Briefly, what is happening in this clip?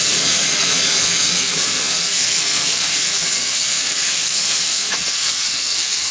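Burger patties sizzling on a flame grill.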